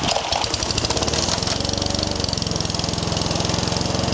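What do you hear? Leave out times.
Mountfield RV150 single-cylinder four-stroke lawnmower engine being cold-started on choke: a couple of short pulls of the recoil starter.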